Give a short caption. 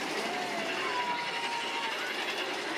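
Big Thunder Mountain Railroad mine-train roller coaster rattling and clattering steadily along its track.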